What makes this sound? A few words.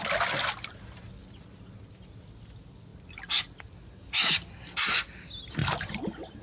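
otter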